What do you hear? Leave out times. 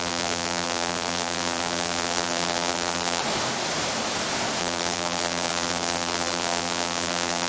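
Heavy rain pouring down steadily, hissing on paving, foliage and a swimming pool.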